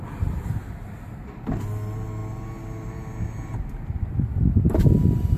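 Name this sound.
car horn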